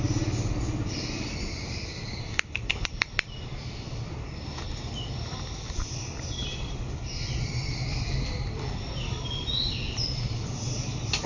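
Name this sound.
engine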